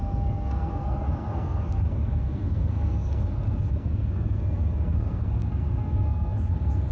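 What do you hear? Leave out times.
Cabin noise inside the Shanghai Maglev train as it accelerates: a steady low rumble with a faint whine that slowly rises in pitch.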